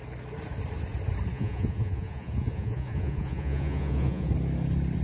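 A motorbike engine running on the road beside the ditch, growing louder as it approaches and loudest about four and a half seconds in. Water rushes steadily in the concrete irrigation ditch underneath.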